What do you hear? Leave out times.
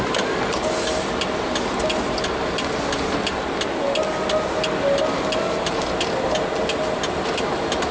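Car cabin noise while driving slowly.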